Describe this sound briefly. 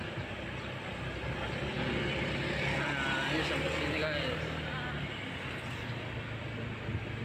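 Motorcycle riding noise heard from the rider's seat: the engine running steadily under way with road and wind rumble, and other traffic nearby.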